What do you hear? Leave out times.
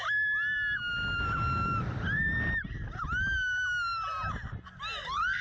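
Two women screaming on a slingshot ride, a string of about six long, high-pitched screams, with some laughing between them. A low wind rumble lies underneath from the ride's speed.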